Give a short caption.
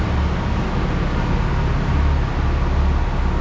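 Car wash dryer blowers running: a loud, steady rush of air over a deep rumble.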